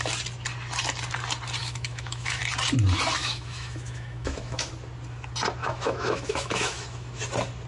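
Handling noise from a small plastic gadget and its packaging being put away: scattered light clicks and rustling, with a louder knock about two and a half seconds in and a quick run of clicks near the middle-end.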